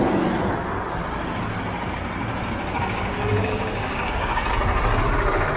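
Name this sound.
garbage truck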